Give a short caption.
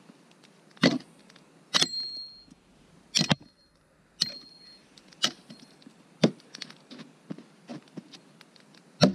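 Axe chopping through a dry fallen birch trunk.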